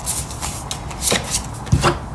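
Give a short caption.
Tarot cards being laid out one by one on a table.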